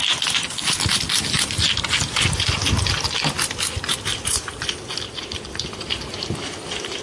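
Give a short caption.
Porcupine chewing a piece of sweet potato close up.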